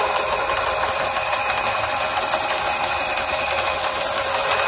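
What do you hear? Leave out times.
Universal electric motor running steadily at speed, belt-driving a railway tachogenerator, with a steady whine and a fast mechanical rattle.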